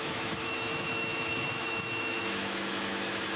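Sebo Automatic X7 upright vacuum cleaner running steadily on a rug, its suction motor and brush roll going just after being switched on; its hum shifts in tone about two seconds in.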